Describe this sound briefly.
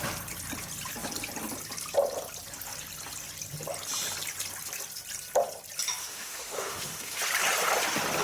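Water running steadily from a hose into plastic washbasins while dishes are washed by hand, with a few sharp clinks of dishes.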